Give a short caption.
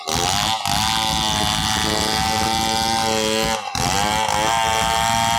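Two-stroke chainsaw running at high revs, ripping lengthwise along a large acacia log. Its pitch sags and recovers as the chain loads up in the cut.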